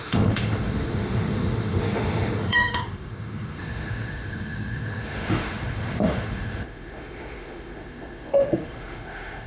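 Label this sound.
blender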